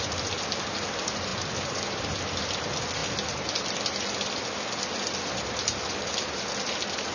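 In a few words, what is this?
rain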